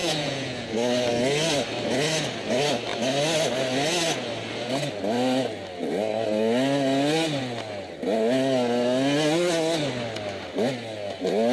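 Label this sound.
dirt bike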